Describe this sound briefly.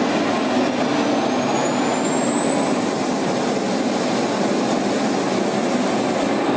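F-16 Fighting Falcon's jet engine spooling up on the ground.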